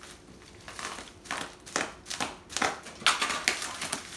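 Bubble wrap crinkling and crackling in the hands, with packing tape being pulled and torn off it in irregular bursts.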